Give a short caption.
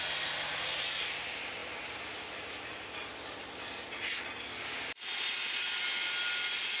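Steady abrasive noise of a ceramic wall tile being shaped to fit.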